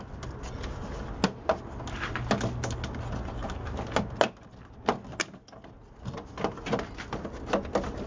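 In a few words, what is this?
handling noise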